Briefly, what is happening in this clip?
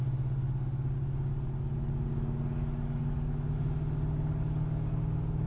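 Exhaust note of a 2014 GMC Sierra's 5.3 V8 through long-tube headers and a Borla ATAK exhaust, loud and steady.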